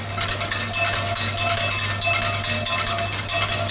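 Wire whisk beating egg yolks and a reduction in a pan over heat, several quick, regular strokes a second clicking and scraping against the bottom and sides of the pan: the yolks being whipped up airy as the base of a hollandaise sauce.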